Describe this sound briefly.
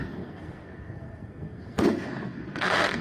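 Winda 'Captain Jackson' 500 gram fireworks cake firing single shots.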